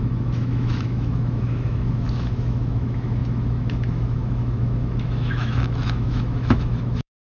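Steady low hum of a running air handler, with faint scrapes and handling clicks and one sharper click about six and a half seconds in. The sound cuts off abruptly near the end.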